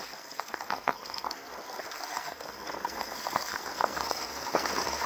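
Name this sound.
kayak splashing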